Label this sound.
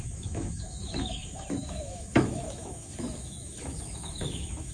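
footsteps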